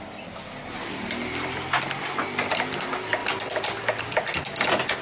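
Rapid, irregular mechanical clicking and ticking over a faint low hum, the clicks growing busier from about two seconds in: the Sieg SX2P mini-mill's controls being worked while setting up the cutter's depth.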